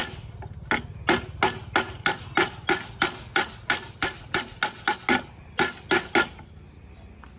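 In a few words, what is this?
tool strikes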